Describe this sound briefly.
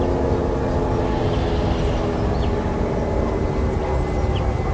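Several distant E57 electromechanical motor sirens sounding the fire-alarm test signal, their overlapping tones slowly falling in pitch as they wind down. Faint bird chirps come through above them.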